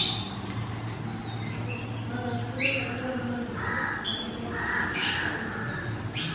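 Bird chirps in the background, about seven short, sharp calls a second or so apart, over a low steady hum.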